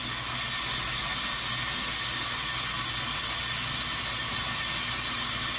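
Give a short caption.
Water running steadily from a bathroom tap, an even rushing hiss with no change in level.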